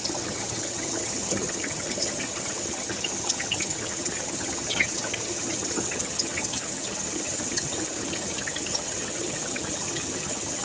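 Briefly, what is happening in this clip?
Chicken nuggets deep-frying in a pan of oil: a steady sizzle with scattered small crackles.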